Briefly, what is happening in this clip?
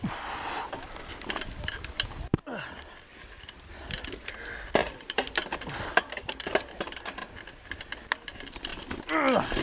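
Giant Talon 3 29er hardtail mountain bike rattling down a rough dirt trail: many sharp clicks and knocks from the chain and frame as it bounces over roots, over the rumble of tyres on dirt.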